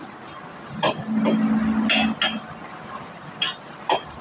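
A utensil clinking against the side of a stainless steel pot while prawns are stirred in boiling water: four sharp clicks at uneven intervals.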